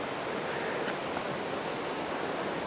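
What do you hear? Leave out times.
Steady rushing of running water, like a stream or small waterfall, an even wash with no breaks.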